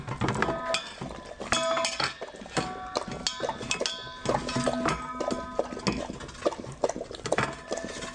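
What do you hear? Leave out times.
A dog eating: a fast, dense run of chewing and crunching clicks, with short clinks now and then.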